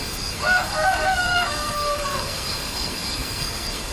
Soundscapes > Nature
6AM country morning atmos with roosters and cicadas
Recorded at 6 AM on an August morning in the Cycladic island of Tinos in Greece. A variety of roosters and cicadas can be heard as the Panormos Bay wakes up. Field-recording using an Olympus LS-11 linear PCM recorder. 16-bit, stereo.
6AM, ambiance, roosters, atmos, ambience, island, country, Greece